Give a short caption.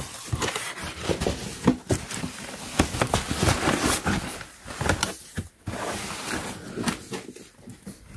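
Cardboard shoe boxes being handled: irregular rustling and scraping of cardboard sliding against cardboard.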